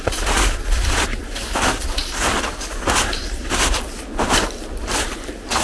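Footsteps crunching through snow at a steady walking pace, about three steps every two seconds, starting a moment in.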